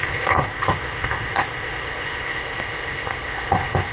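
Small clicks and taps of screws and a screwdriver against a metal fishing reel as short screws are fitted into the reel seat: a couple of sharp ones about half a second in, a few lighter ones up to about a second and a half, then a quick run of ticks near the end.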